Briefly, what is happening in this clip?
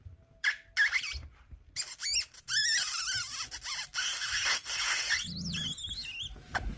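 Rustling of wood-shaving bedding as young Cane Corso puppies move about, with a few short, high, gliding squeaks scattered through it.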